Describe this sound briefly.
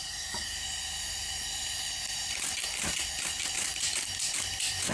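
Bernz-O-Matic air/propane hand torch being lit on a small pipe furnace.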